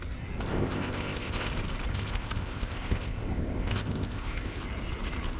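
Mountain bike rolling fast down a dry, loose dirt trail: knobby tyres crunching over dirt and gravel with many small clicks and rattles, and wind rushing on the microphone.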